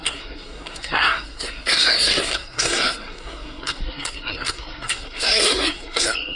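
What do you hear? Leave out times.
Close-miked eating sounds: a person chewing and sucking meat off a cooked sheep's-head jawbone, with many small clicks and smacks and a few longer slurping sucks.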